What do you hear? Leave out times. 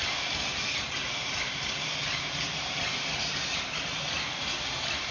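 The air-over-hydraulic motor of an air-powered drum dumper running steadily with a hiss as the unit is worked.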